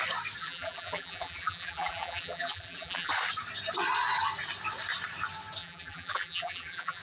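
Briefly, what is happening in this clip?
Scattered light taps and clicks of a plastic seedling tray and plastic pot being handled on a tiled floor, with potting soil rustling as it is tipped out.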